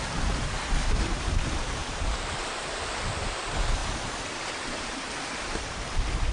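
Small mountain stream running over rocks, a steady hiss of rushing water, with gusting wind buffeting the microphone as a low rumble.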